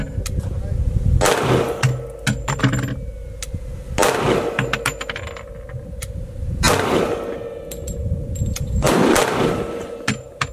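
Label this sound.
pistol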